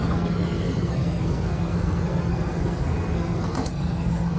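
Large hydraulic excavator's diesel engine running steadily close by, a constant low hum over a rumble. Two faint brief clicks come near the end.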